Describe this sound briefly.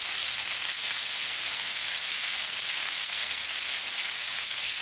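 Cubes of beef searing in hot oil in a nonstick frying pan, sizzling steadily.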